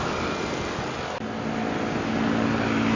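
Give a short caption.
Motor traffic: vehicle engines running and passing, over a steady background hum.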